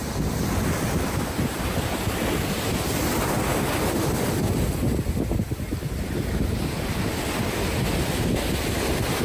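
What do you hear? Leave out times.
Ocean surf breaking and washing up a sandy beach.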